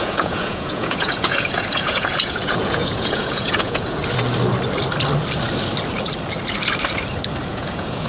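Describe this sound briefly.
Water poured from a plastic container into a miniature steam locomotive's water tank: a faint trickle with many small splashes and drips as the tank fills.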